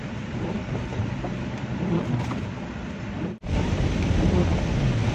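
Steady car-cabin noise: a low engine and road rumble with a hiss. It drops out sharply about three and a half seconds in and comes back louder.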